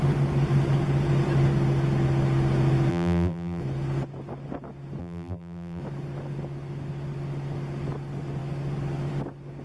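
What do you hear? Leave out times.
Motorboat engine running steadily at speed while towing a kneeboarder, a constant low hum.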